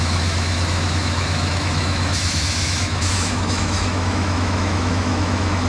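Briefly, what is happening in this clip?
Borewell drilling rig running steadily under load as it drills, its rotary head turning the drill rod in the hole, a loud continuous machine drone with a knocking rattle.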